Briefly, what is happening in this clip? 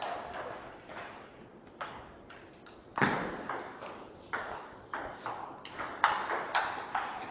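Table tennis rallies.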